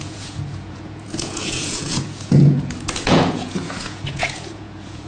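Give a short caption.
A cardboard photo folder being opened by hand: card and paper rustling, scraping and tearing, with several sharp knocks.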